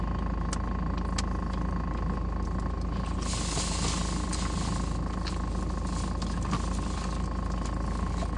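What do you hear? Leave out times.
Steady low hum inside a parked car's cabin, with scattered small clicks and crackles of food and packaging being handled.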